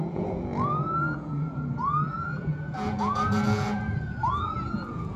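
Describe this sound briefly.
Emergency vehicle sirens.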